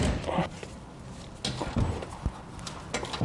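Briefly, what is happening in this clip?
A cordless electric ratchet whirring as it runs nuts down with a 3/4-inch socket.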